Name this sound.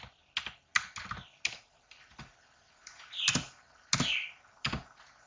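computer keyboard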